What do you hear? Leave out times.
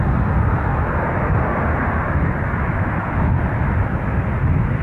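Boeing 747's four jet engines on the landing rollout.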